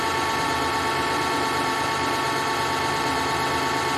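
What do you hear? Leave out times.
Small metal lathe running, turning a large steel workpiece with a positive-rake carbide insert.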